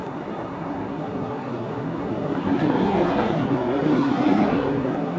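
Steady background rumble of traffic that swells as a vehicle passes, loudest about two and a half to four and a half seconds in, then fades back.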